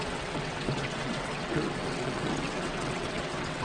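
Steady stream of water running from a reverse osmosis system's dispensing faucet into a stainless steel sink, as the new system's storage tank is drained to flush it.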